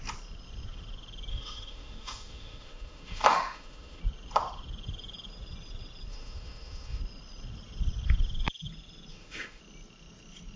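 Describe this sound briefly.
Insects chirping steadily, a repeating high chirp, with several loud rustling noises over it.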